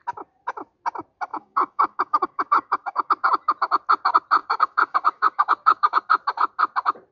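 Chukar partridge calling: a long series of short repeated chuck notes that grows faster and louder about one and a half seconds in, then cuts off suddenly near the end.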